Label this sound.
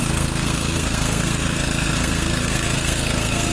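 riding mower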